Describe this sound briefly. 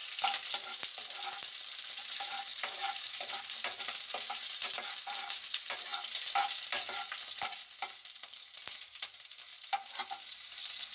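Slit green chillies and mustard seeds sizzling in hot oil in a kadai for a tadka, with a steel ladle stirring and scraping against the pan. Many sharp little clicks and pops run through the steady hiss.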